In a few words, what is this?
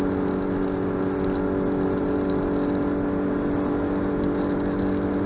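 car engine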